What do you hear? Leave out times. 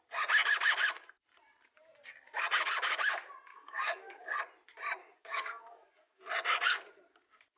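A flat hand file rasping on metal in quick strokes.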